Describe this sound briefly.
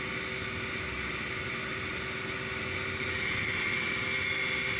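Vintage snowmobile's two-stroke engine running steadily at cruising speed on pavement.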